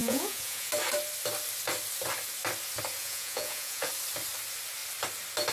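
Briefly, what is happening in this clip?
Chopped onion, green chilli and carrot sizzling in oil in a non-stick frying pan, stirred with a perforated metal skimmer that clicks and scrapes against the pan.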